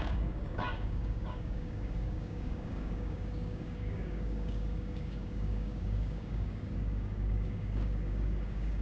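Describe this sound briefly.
Fishing boat's diesel engine idling.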